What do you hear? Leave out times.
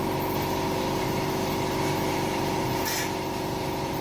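Dental unit machinery humming steadily, with about five short, sharp hisses of compressed air.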